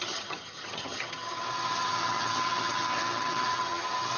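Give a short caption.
Milling machine spindle running with a steady hum and whine while a 1/4-inch drill bit cuts a hole through an aluminium plate.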